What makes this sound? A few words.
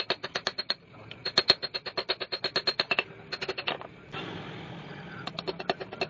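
hammer on anvil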